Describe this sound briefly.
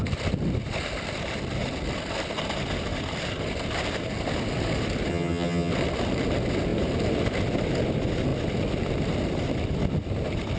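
Sled sliding down a groomed snow run: a steady low rumble of its runners over the snow mixed with wind buffeting the camera's microphone.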